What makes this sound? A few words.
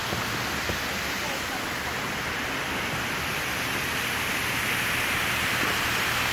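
waterfall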